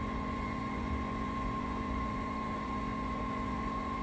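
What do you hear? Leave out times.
Stepper motors of a CNC router run by a Gecko G540 stepper drive, whining steadily while the Z axis jogs the spindle slowly down.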